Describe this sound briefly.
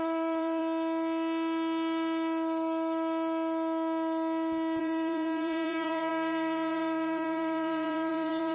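Motor and propeller of a 1.6 m Zagi foam flying wing running at a constant throttle during a hand-held static thrust test. It makes a loud, steady, high-pitched drone that holds one pitch throughout.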